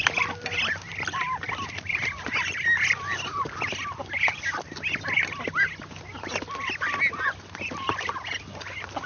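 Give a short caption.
A crowd of Muscovy ducks feeding together at a steel bowl of wet mash: many short, overlapping calls, with sharp clicks of bills knocking and dabbling in the feed.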